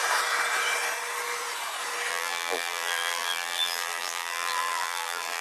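Dyson DC39 Multifloor canister vacuum cleaner running as its head is pushed over carpet: a steady hiss with a faint steady hum, and a small click about three seconds in.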